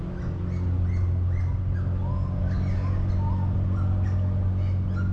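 A longboat's motor running at a steady low hum, with many songbirds chirping and whistling in short calls over it throughout.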